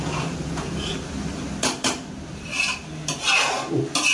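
Metal spatula stirring fried rice in a large metal pot, scraping and knocking against the pot's sides: two sharp clanks about two seconds in, then a few short scrapes.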